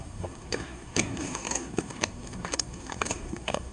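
A person biting into and chewing an open sandwich of bread topped with red fish: irregular wet mouth clicks and small crunches, several a second.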